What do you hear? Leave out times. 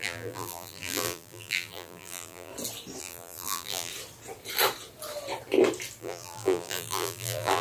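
Close-miked eating sounds: wet chewing, lip smacking and biting as chicken meat is eaten off the bone, with fingers squishing curry-soaked rice, as irregular short smacks and clicks.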